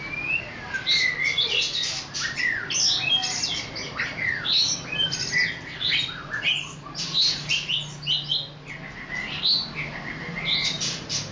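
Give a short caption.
Caged songbirds singing and chirping without pause: a busy run of quick whistles, trills and short chirps, several birds at once, over a faint low hum.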